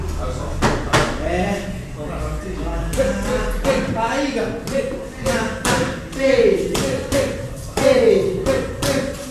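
Sharp slaps and thuds of Muay Thai punches and kicks landing on boxing gloves and bodies in sparring, a dozen or so scattered strikes, under an indistinct man's voice.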